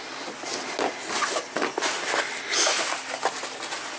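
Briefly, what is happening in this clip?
Canvas tote bag being lifted and turned over by hand.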